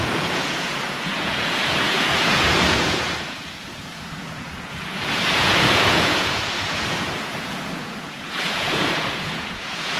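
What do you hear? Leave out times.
Sea waves breaking and washing onto a beach.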